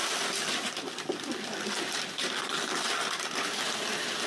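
Wrapping paper rustling and crinkling as a boxed present is unwrapped, with a burst of sharper tearing and crackling about two and a half to three seconds in.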